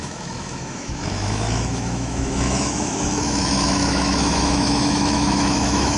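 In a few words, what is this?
combine harvester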